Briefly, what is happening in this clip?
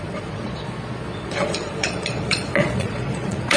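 Rolling pin knocking and rolling on a wooden board as a ball of puri dough is rolled out.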